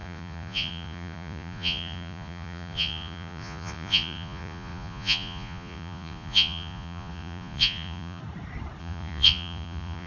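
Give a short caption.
Marmot giving its alarm call.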